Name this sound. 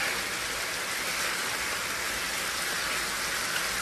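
simmering sauce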